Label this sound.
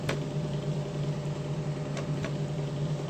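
ladle scraping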